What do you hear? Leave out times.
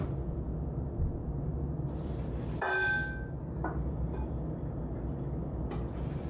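Off-camera kitchen handling noises over a steady low hum.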